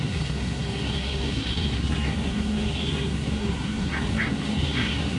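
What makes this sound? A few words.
bird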